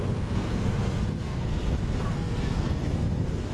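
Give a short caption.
Surf breaking and washing over a rocky shore, mixed with steady wind buffeting the microphone.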